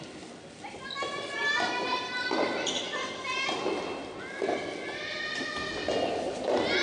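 Young women's voices shouting drawn-out, high-pitched calls, several overlapping; the loudest call comes near the end. A few short thuds fall between the calls.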